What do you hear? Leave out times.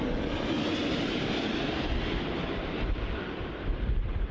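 Qantas Airbus A380 with Rolls-Royce Trent 900 turbofans passing low overhead on landing approach: a steady loud jet roar.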